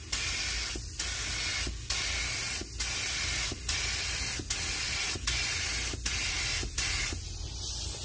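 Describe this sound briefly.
Primer being sprayed onto car body panels: a hissing spray that starts and stops over and over, with longer passes mixed with runs of short bursts.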